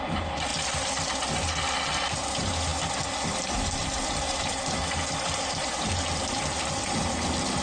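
Wet concrete gushing in a steady stream from a cement mixer truck's chute onto the road, a continuous pouring, splashing sound that starts under half a second in.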